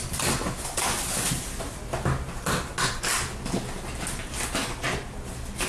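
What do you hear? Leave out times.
Upper Deck hockey card packs being torn open and their foil wrappers crinkled, with cards handled in between: a continuous run of irregular crackles and rustles.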